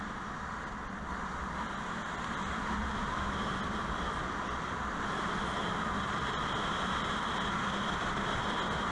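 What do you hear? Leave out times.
Wind rushing over an action camera's microphone together with skis hissing on packed snow during a fast downhill ski run.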